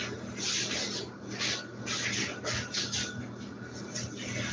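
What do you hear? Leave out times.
Intermittent rubbing and scraping of a sponge wiping a kitchen countertop and other cleaning handling, over a faint steady low hum.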